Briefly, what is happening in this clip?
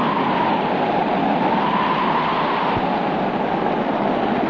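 Gale-force wind howling over a steady rush of noise, its pitch slowly rising and falling.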